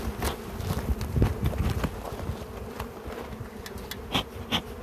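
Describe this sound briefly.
Honeybees buzzing around an open hive: a steady, even hum.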